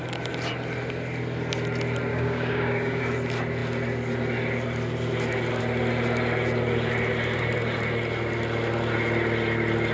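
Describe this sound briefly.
Steady low hum of a boat motor, growing a little louder, with a few faint clicks.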